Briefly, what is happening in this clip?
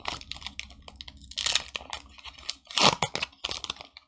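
Foil wrapper of a Pokémon trading card booster pack crinkling and tearing as it is opened by hand.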